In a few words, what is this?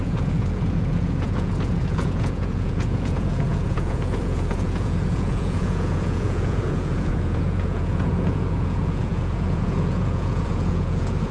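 locomotive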